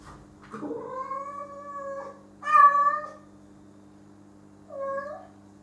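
Domestic cat meowing three times: a long drawn-out call, then a louder, shorter one, then a brief one near the end, over a steady low hum.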